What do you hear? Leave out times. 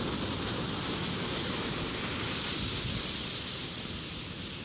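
Ocean surf breaking and washing up a sandy beach, with wind buffeting the microphone.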